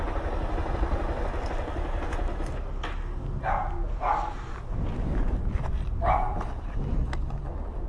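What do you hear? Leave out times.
Honda CG Fan 160's single-cylinder engine running at low speed.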